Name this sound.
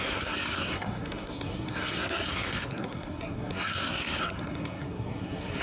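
fishing reel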